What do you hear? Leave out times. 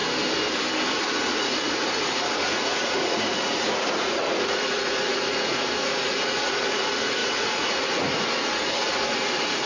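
Roborock S5 Max robot vacuum running steadily, a constant suction hiss with a faint steady whine.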